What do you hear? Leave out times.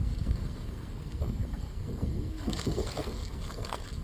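Water lapping against a bass boat's hull.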